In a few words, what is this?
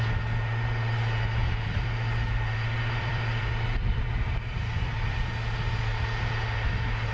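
tank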